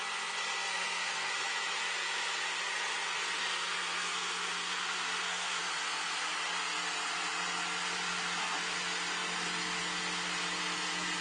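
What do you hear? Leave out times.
Electric jigsaw switched on and cutting through a wooden board, its blade running at a steady, even speed throughout the cut.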